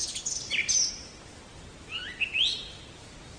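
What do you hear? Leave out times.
Small songbirds chirping and singing.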